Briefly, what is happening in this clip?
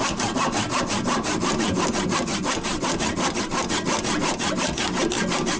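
Sawing sound: rhythmic back-and-forth rasping strokes, preceded by a few isolated clicks.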